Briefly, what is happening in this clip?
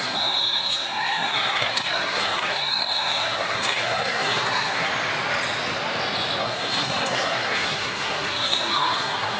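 Crowd chatter in a large echoing hall, with basketballs bouncing on a wooden court and short high-pitched sneaker squeaks now and then.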